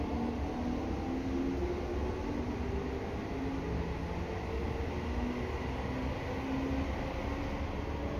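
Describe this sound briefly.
Seibu 6000 series train's Hitachi GTO-thyristor inverter and traction motors under way, heard on board: the inverter whine climbs in pitch in steps as the train gathers speed, over a steady rumble of wheels on rails.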